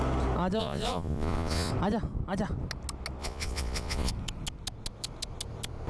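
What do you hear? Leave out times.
Road traffic: a motor vehicle engine running with a steady hum.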